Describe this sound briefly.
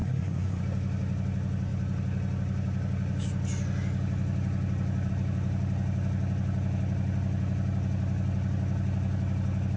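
Porsche Cayenne Turbo S E-Hybrid's 4.0-litre twin-turbo V8 running on a cold start, heard from inside the cabin: a steady idle.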